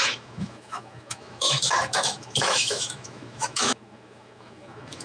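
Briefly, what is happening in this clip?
Hard plastic model-kit parts and runners being handled on a desk: scattered sharp clicks and short rattles.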